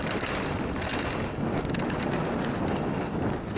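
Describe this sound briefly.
Mountain bike ridden fast over a dirt trail: tyre rumble and wind buffeting the microphone, with frequent short rattles and knocks from the bike over bumps.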